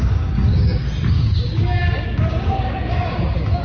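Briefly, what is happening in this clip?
A basketball being dribbled and bouncing on a hardwood gym floor during play, the thuds ringing in the large hall, with players' voices calling out around it.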